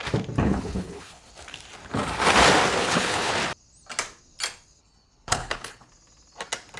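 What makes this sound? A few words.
tarp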